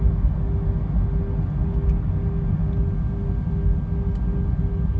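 Steady cabin noise of an Airbus A320ceo taxiing: the engines at idle and a low rumble, with a steady hum that swells and dips evenly.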